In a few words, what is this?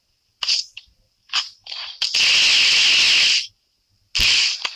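phone handling noise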